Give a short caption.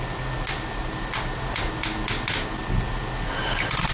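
Wera Kraftform Kompakt ratcheting screwdriver's fine-pitched ratchet clicking as the handle is worked back against the pawl: a handful of separate clicks.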